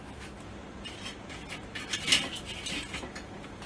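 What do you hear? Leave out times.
Metal grill tongs clinking and scraping against the steel charcoal baskets and grate of a Weber kettle grill as chunks of pear wood are picked up and set on the lit charcoal. The clatters are separate and irregular.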